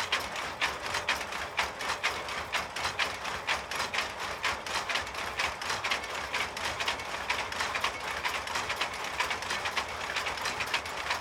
Soundscapes > Indoors
Traditional Korean Textile Machines – Ganghwa Workshop Rhythms
UID: KR-GANGHWA-251108-1130-006 Recorded at the Sochang Experience Center in Ganghwa-eup, Ganghwa Island, Korea. Two traditional textile weaving machines operate side by side, each following its own rhythm, converging and separating in stereo space.
machinery, textile, looms, weaving, korea, factory, field-recording, rhythm, stereo, ganghwa